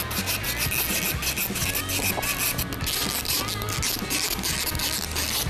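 Hand socket ratchet clicking in quick, irregular runs as bolts are backed out of the base of a bucket seat.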